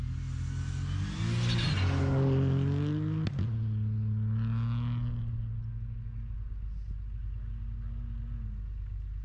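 2019 Ford Fiesta R2T19 rally car's turbocharged 1.0-litre three-cylinder engine revving hard, rising in pitch twice with a sharp crack between the two climbs about three and a half seconds in, then holding a steady note that drops near the end.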